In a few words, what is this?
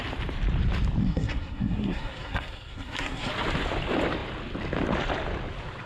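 footsteps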